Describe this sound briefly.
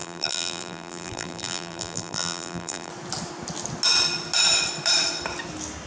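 Metal spoon stirring and scraping minced-meat dumpling filling in a ceramic bowl, clicking against the bowl in an irregular run.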